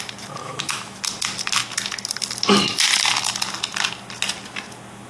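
Clear plastic packaging crinkling in the hands, a run of sharp crackles and clicks that is densest about two and a half seconds in.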